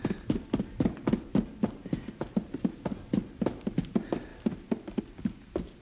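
Rapid footsteps of two men hurrying up a flight of stairs, about four or five steps a second, thinning out near the end.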